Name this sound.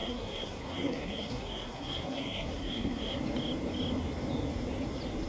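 cricket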